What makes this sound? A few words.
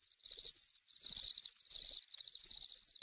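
insect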